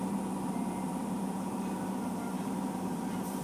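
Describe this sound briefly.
Automatic car wash machinery running around the car, heard from inside the cabin: a steady mechanical hum under the hiss of water spray and brushes.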